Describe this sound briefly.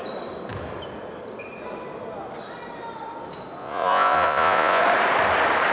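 Basketball arena crowd noise with a ball bouncing on the hardwood court during free throws.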